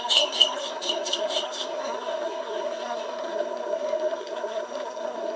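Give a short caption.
Metal lathe running with a steady motor whine as the chuck spins an acrylic rod.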